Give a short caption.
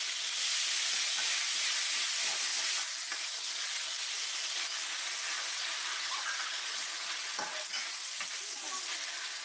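Chopped aromatics dropped into hot oil in a stainless steel wok, sizzling with scattered crackles and pops.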